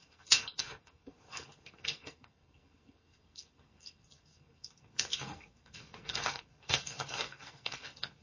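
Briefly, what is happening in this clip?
A dry rice paper sheet being bitten, broken and chewed, giving irregular crisp crackles and clicks.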